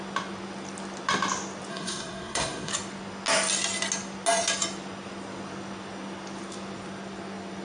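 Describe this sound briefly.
A steel spoon scraping and clinking against a steel plate, pushing roasted eggplant off into a bowl: several short scrapes.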